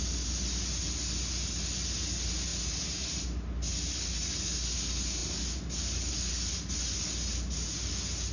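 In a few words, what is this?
spray gun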